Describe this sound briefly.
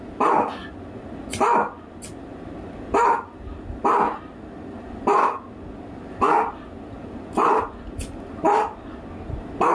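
Dog barking steadily and repetitively.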